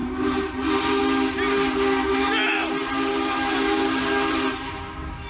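Steam locomotive No. 425's whistle blowing one long, loud chord of several notes over a hiss of steam, fading out about four and a half seconds in.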